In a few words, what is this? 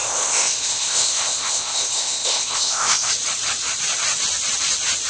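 hose spray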